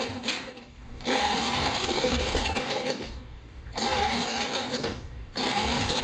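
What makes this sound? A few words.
small engine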